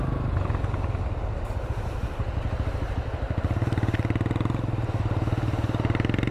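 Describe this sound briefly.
Small motor scooter engine running steadily while riding, its pitch staying fairly even throughout.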